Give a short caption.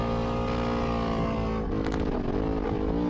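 Yamaha MT-10's crossplane inline-four engine at full speed on track, heard from on board: its pitch climbs under hard acceleration, drops sharply at each gearchange and falls away as the bike slows for corners, over wind rush.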